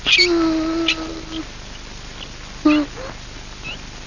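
A drawn-out call held on one steady pitch for over a second, then a shorter call about three seconds in, each with a faint click.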